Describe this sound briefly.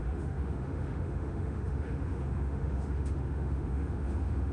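Cabin noise of an Airbus A319 airliner in cruise: a loud, steady, deep rumble of engines and rushing air.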